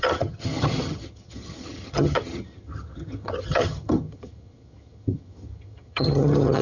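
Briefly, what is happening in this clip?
Scattered clicks and knocks of handling.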